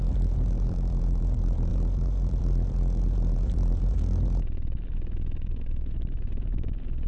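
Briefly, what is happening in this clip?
Car audio subwoofer playing a bass-heavy beat at very high volume, deep sustained bass notes swamping the recording.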